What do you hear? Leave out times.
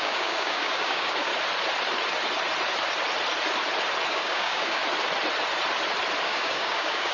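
Steady rush of a small waterfall splashing into a rocky pool: an even, unbroken hiss of falling water.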